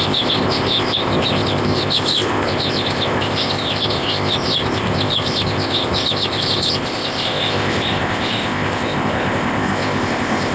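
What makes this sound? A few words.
chicks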